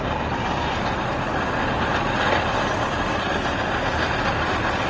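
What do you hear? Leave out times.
Engines idling steadily: a low hum under a constant haze of background noise.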